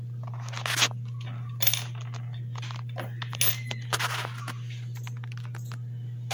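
Old coins, a transit token and a corroded die-cast toy car being handled and shifted on a wooden tabletop: a few short scrapes and metal clicks, over a steady low hum.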